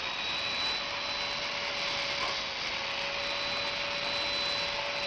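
Vacuum cleaner running steadily with a constant whine, sucking the air out of a large plastic bag sealed around a person.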